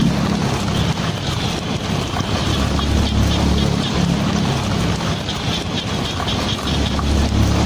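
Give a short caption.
Heavy rain drumming steadily on a tin roof, a dense even patter.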